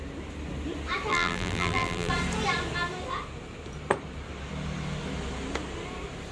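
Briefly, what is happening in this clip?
Small sharp clicks from metal watch parts being handled during disassembly.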